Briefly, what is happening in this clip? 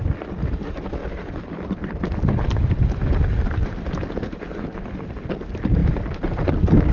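Mountain bike rolling over a rough, stony trail: tyres on loose stones and the bike rattling with many small knocks, with wind rumbling on the microphone.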